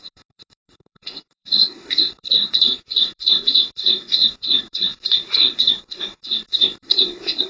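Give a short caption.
Baby birds chirping.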